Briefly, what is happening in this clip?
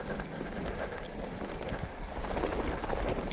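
Mountain bike rolling fast down a dirt trail: steady wind rush over the camera microphone mixed with tyre noise and the rattle of the bike over bumps, with a few sharp knocks.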